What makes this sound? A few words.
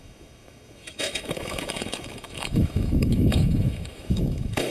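footsteps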